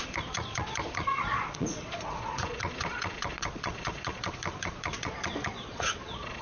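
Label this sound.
cleaver chopping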